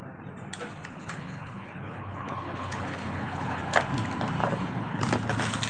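Scissors snipping through a plastic blister pack of batteries, with crackling plastic and scattered clicks. A few sharper clicks come in the second half.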